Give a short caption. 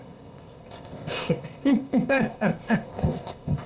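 A man laughing hard.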